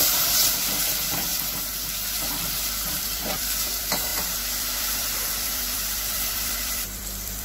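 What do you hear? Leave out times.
Diced apples sizzling in syrup in a stainless steel pan, a steady hiss.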